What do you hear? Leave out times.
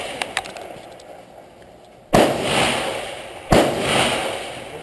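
Three rifle shots.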